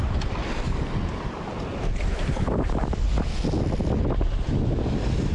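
Wind buffeting a GoPro's microphone in a loud, steady rumble, with sea waves washing in underneath.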